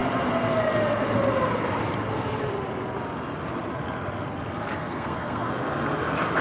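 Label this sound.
electric motorcycle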